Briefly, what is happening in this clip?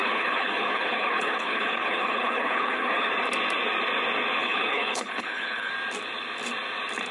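President Adams AM-SSB CB transceiver receiving the 11-metre band: steady static hiss with faint, garbled distant voices coming through.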